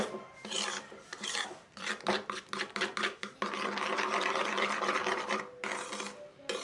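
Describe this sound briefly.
Metal table knife stirring and scraping a thick mayonnaise-and-mustard sauce around a paper bowl, in runs of quick strokes broken by short pauses.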